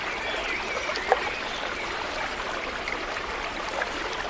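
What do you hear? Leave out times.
Shallow stream running over rocks.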